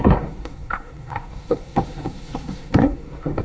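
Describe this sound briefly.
Light plastic clicks and knocks, scattered and irregular, as the clear feed chamber of a Promix SJ-02 horizontal slow juicer is fitted and twisted onto the motor body.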